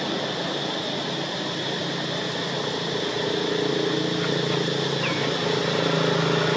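Steady outdoor hiss with an engine running at idle, its low steady hum becoming clearer about halfway through. One short, faint chirp near the end.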